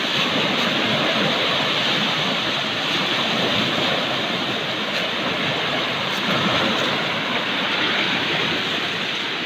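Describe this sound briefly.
Sea waves washing onto a rocky, stony shore.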